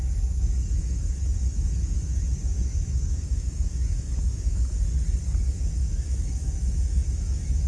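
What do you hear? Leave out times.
Steady high chirring of crickets and other insects in the grass, over a constant low rumble.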